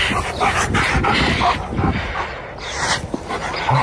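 German shepherd making a string of short, breathy play noises while roughhousing.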